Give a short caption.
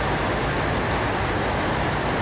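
Diesel engines of semi trucks idling at a truck-stop fuel island, a steady drone with a low hum.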